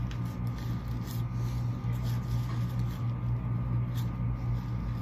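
Steady low hum fills the room, with faint light rustles and clicks of a plastic takeout bag being handled.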